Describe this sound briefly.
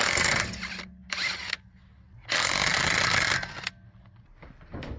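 DeWalt DCF891 20V cordless 1/2-inch impact wrench.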